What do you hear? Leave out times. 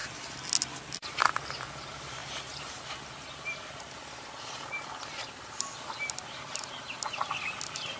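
A knife cutting into a whole watermelon and a spoon scooping out the soft red flesh.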